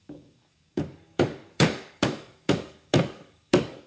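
Rubber mallet striking the handle of a socket wrench fitted on a lawnmower's blade nut, to break the nut loose: a light tap, then a steady run of about eight sharp blows, about two a second.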